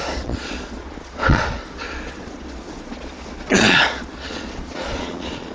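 Heavy, rhythmic breathing of a cyclist pedalling hard behind a pulling dog, in short breathy puffs, with one strong exhale about three and a half seconds in and a low thump about a second in.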